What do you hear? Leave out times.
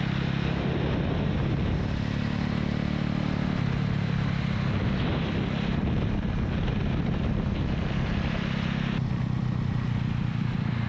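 Small motor scooter engines running steadily at riding speed, with wind and road noise rushing over the microphone; the engine note shifts up and down slightly a few times.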